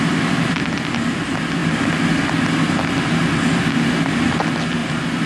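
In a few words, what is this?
machine hum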